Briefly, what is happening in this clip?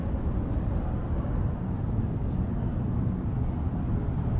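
Steady low rumble of background noise with faint, indistinct voices.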